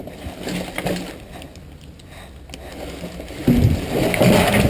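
Clothing and gear scraping and rustling against a concrete pipe and dry twigs as someone scrambles into it, with a few knocks. It is faint at first and turns loud about two-thirds of the way through.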